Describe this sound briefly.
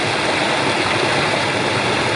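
Small waterfall on a mountain stream: white water pouring over a rock ledge into a pool, a loud, steady rush of water.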